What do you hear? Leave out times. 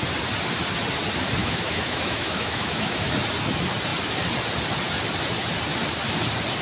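A powerful waterfall and its fast river current rushing close by, a loud, steady noise of falling and churning water.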